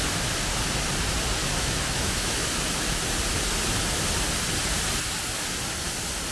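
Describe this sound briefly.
Waterfall splashing into a rocky pool.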